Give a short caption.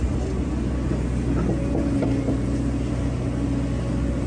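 Hyundai hydraulic excavator's diesel engine running steadily while it works.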